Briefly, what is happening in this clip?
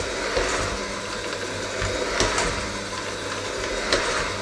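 Electric hand mixer running steadily, its beaters working through a thick mixture in a stainless steel bowl.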